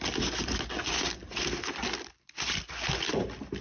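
Plastic bag and paper seed packets crinkling and rustling as hands rummage through a small basket, with a brief pause a little past the middle.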